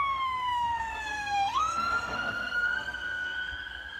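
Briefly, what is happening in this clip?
Police SUV's siren wailing.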